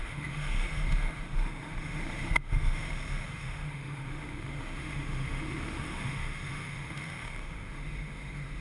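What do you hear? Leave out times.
Honda CRF450X dirt bike's single-cylinder four-stroke engine running hard on a rough trail, its pitch rising and falling as the throttle opens and closes.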